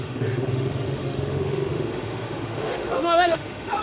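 A motor vehicle's engine running steadily close by, a low even hum, with a few words of a voice over it about three seconds in.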